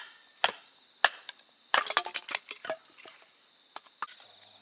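Firewood being chopped into kindling: sharp wooden knocks about every half second, then a quick flurry of smaller cracks and clatter about two seconds in, and a few single knocks near the end. Crickets chirp faintly behind.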